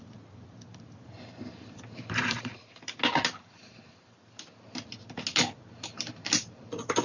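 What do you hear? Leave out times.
Clicks and knocks of small hard objects being handled.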